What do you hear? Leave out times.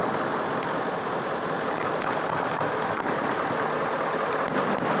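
Aerial fireworks display heard from about a quarter mile away: many sharp bangs of bursting shells scattered throughout, over a continuous background of distant firework noise.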